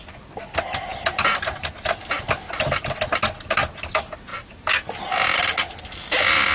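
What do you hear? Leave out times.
Screwdriver work on a plastic monitor chassis: a run of small sharp clicks as screws are turned.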